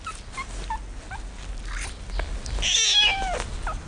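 Suckling kitten giving one loud, high-pitched mew about three seconds in, falling in pitch, after a few faint squeaks.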